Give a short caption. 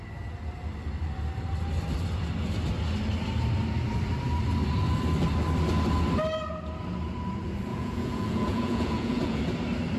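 Two coupled EN57AL electric multiple units pulling away.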